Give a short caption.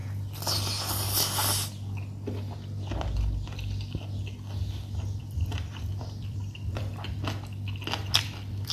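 Close-miked chewing of a mouthful of rice and chicken eaten by hand: wet smacking and small crunches, with many quick clicks of the mouth over a steady low hum. A few short, louder hissy bursts stand out.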